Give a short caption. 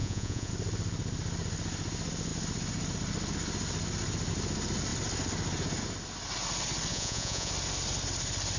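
Sikorsky-Boeing SB-1 Defiant compound helicopter in flight: its coaxial main rotors and tail pusher propeller running, with a steady high whine over the throb of the rotors.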